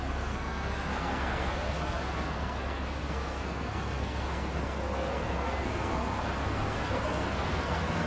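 Steady street traffic noise with a low engine rumble.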